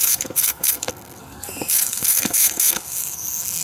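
Hand trigger spray bottle squirting soapy water onto a washer-fluid pump in two runs of quick squirts. Near the end comes a steady fizzing hiss as air blown into the pump bubbles out through the soap film at the leak.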